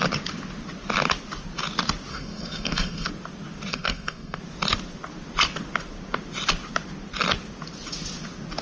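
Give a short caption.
Knife blade whittling a wooden bow-drill spindle.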